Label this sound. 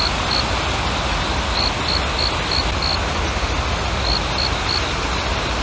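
cricket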